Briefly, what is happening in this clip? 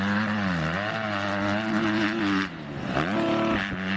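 Dirt bike engines revving on a motocross track, the pitch rising and falling again and again with throttle and gear changes.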